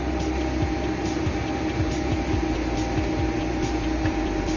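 Steady mechanical hum of workshop machinery with a constant tone. Over it, faint light scrapes about once a second from a plastic spreader smoothing body filler onto a bus's metal side panel.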